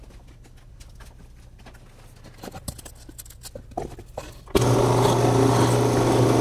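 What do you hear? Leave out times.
Drill press running and boring into wood, in short stretches.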